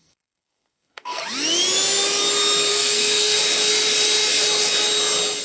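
A vacuum cleaner switched on about a second in. Its motor whine rises quickly to a steady pitch as it sucks up small bits of black plastic, and it stops just before the end.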